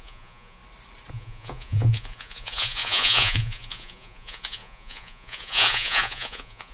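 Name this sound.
foil wrapper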